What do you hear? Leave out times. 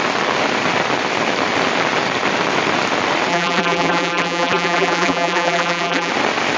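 Steady rain falling on floodwater, an even hiss with no let-up.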